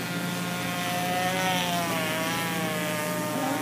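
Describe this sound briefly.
The high whine of a small RC model plane's Norvel .074 two-stroke glow engine in flight, its pitch sagging and rising again as the plane manoeuvres.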